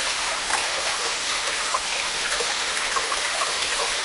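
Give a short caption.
Small stream running over rocks, a steady babble of water.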